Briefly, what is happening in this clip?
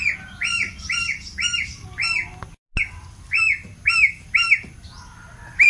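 Domestic gosling peeping.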